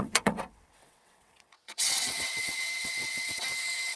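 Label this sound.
drill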